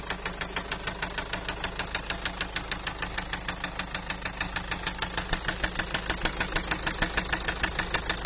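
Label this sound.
car engine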